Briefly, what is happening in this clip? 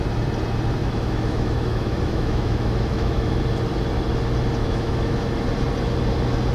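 Steady road and engine noise of a car driving, heard inside the cabin.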